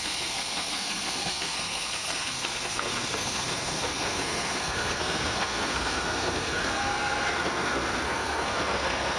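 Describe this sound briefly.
A 1925 Côtes-du-Nord steam locomotive approaching and passing close by with a green carriage, steam hissing and wheels running on the rails.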